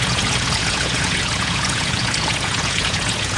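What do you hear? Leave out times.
Steady sound of running water, like a flowing stream, slowly fading.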